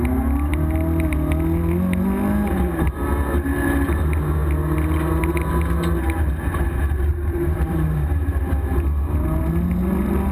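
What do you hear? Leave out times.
Opel Manta GTE rally car's four-cylinder engine at full stage pace, heard from inside the cabin: loud and revving hard, its pitch climbing and dropping back again and again through gear changes and corners, over a constant low rumble.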